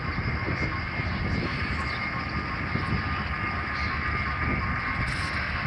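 Steady low rumble of road traffic and engines, with no clear single event standing out.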